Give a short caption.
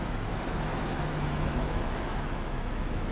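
City street traffic: engines of passing motor vehicles running over a steady road noise.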